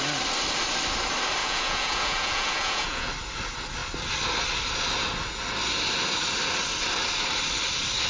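Brazing torch burning with a steady rushing hiss as its flame heats the brazed copper refrigerant line joints on a mini-split compressor to sweat them loose.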